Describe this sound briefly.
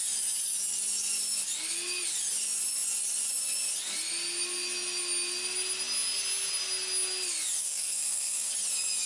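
Two short, loud bursts of power-tool noise early on.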